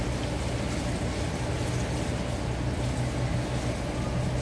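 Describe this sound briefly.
Steady low mechanical hum with a faint hiss over it, even throughout.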